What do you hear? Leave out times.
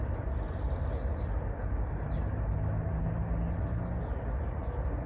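Distant rescue helicopter's steady low rotor and engine drone, with birds chirping faintly on top.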